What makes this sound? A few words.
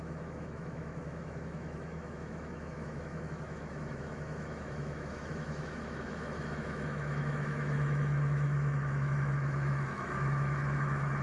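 haul truck engine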